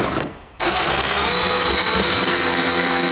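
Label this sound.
cordless ratchet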